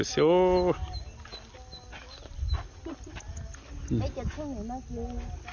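A goat bleating: one long wavering bleat about half a second in.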